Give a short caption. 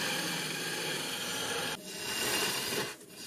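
Turning tools cutting into a spinning wood blank on a lathe, making a steady rough scraping noise. It breaks off briefly now and then as the tool leaves the wood.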